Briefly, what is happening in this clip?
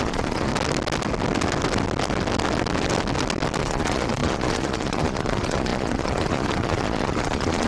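Cruiser motorcycle riding at a steady highway speed of about 55 mph, wind rushing over the microphone with the engine's steady low drone underneath.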